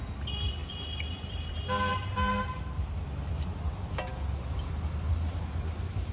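Street traffic rumbling with vehicle horns honking: a high horn held for about a second near the start, then two short, lower honks about one and a half seconds in. A sharp clatter about three and a half seconds in.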